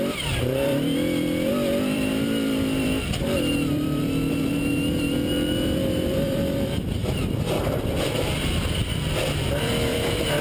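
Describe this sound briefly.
Vauxhall Nova (Opel Corsa) 1.4SR rally car engine on motorcycle carburettors, pulling hard through the gears, each gear a rising note.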